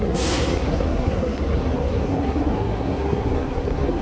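SEPTA Regional Rail electric railcar standing at the platform, its onboard equipment giving a steady hum, with one short sharp hiss of air, typical of an air-brake release, about half a second in.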